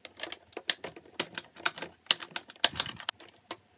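Irregular plastic clicking and crackling, several clicks a second, as knob fasteners are twisted loose from a thin vacuum-formed plastic packaging tray. A duller knock comes about three seconds in.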